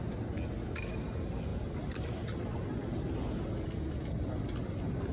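Drill rifle handled in an exhibition drill routine: a few sharp slaps or clicks as it is caught, the loudest about two seconds in, over a steady low hum of the arena.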